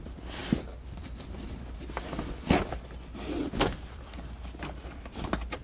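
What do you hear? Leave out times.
Zipper of a Factory Five soft-top side window being worked by hand, with the vinyl and fabric handled: scattered short rasps, rustles and light knocks at irregular intervals.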